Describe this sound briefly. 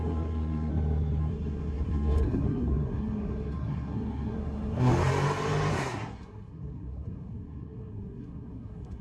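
Dodge Charger SRT 392's 6.4-litre HEMI V8 accelerating hard.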